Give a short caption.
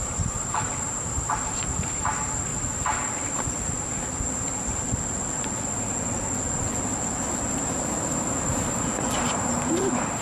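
Steady high-pitched insect drone from the surroundings.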